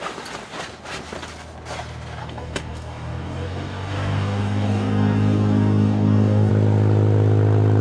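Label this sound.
boat engine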